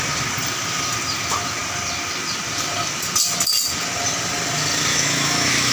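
A steady mechanical drone, with a couple of sharp knocks about three seconds in.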